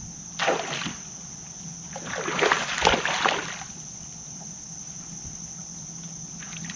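A hooked bass splashing and thrashing at the water's surface beside the boat: a short splash about half a second in, then a longer burst of splashing. A steady high insect drone runs underneath.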